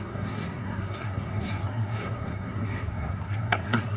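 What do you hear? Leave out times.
Metal spoon clinking and scraping against a ceramic bowl while water is mixed into glutinous rice flour, with a handful of sharp clinks spread through, over a low steady hum.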